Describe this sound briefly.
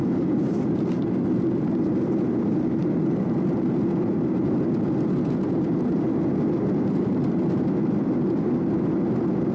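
Steady roar of jet airliner cabin noise in flight: engine and airflow noise heard from a window seat.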